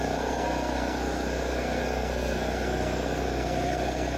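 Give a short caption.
Steady mechanical drone of a running shop machine: a low hum with a wavering, buzzing tone above it, holding at an even level.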